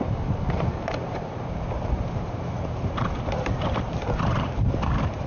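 Hoofbeats of a ridden paint horse moving over a dirt-and-grass arena: a few sharp strikes early on, then a quicker, louder run of strides from about two and a half seconds in as the horse comes closer.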